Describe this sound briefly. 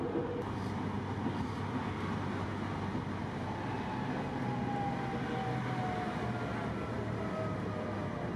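Tatra tram running, heard from inside the car.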